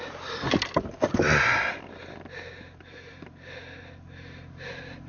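A few light clicks and knocks, then a short, loud breath from the person holding the fish about one and a half seconds in, followed by faint steady outdoor background noise.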